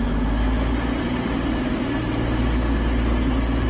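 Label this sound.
diesel train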